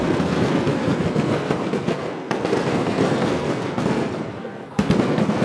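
Two sharp explosive bangs, one right at the start and one about four and a half seconds in, over a dense din of crackling pops and shouting, as riot-control munitions are fired into a street protest amid clouds of tear-gas smoke.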